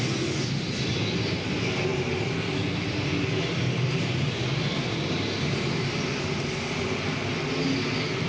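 Dirt-track modified race cars running at full throttle in a pack, their engines making a loud, steady drone.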